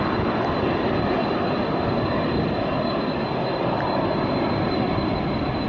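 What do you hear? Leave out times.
Twin-engine jet airliner passing low overhead on its landing approach.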